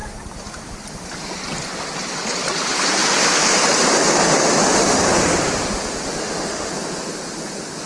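Gentle sea wave washing in over shallow water right at the microphone, building from about one and a half seconds in to a peak near the middle, then fading away. Light wind buffets the microphone.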